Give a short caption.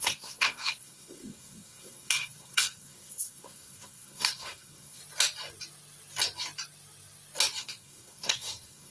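Pork pieces sizzling in a nonstick frying pan in a little water.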